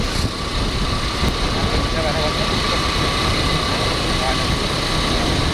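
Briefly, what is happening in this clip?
Riding on a motorcycle: wind rushing over the microphone mixed with the engine running steadily.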